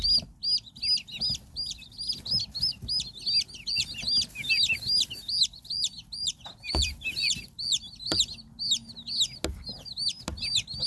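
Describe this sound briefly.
Chicks peeping.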